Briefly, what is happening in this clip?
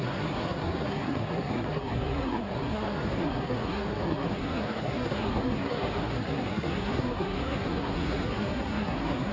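Wind rushing over the helmet camera's microphone at riding speed, mixed with a dirt bike's engine running steadily and its tyres on gravel.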